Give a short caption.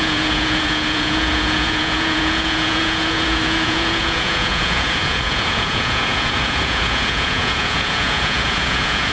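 Open-cockpit race car's engine running hard at speed, under a loud steady rush of wind and road noise.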